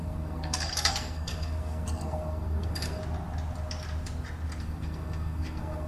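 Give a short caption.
Scattered small metal clicks and taps of a hex key turning a bolt on a motorcycle's engine cover and of hands handling the metal parts, over a steady low hum.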